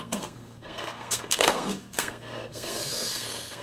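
Rubber balloon being blown into and worked open by hand: scattered squeaks and snaps of the rubber, a louder snap a little before halfway, and a short hiss of air about three seconds in.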